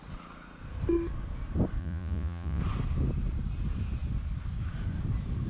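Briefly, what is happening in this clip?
1/10-scale front-wheel-drive touring cars racing around an asphalt RC track, with faint high motor whines rising and falling.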